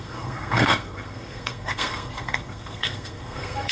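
Screwdriver working the screws out of an electric motor's metal housing: small metal clicks and scrapes, with one louder knock about a second in and a sharp click near the end.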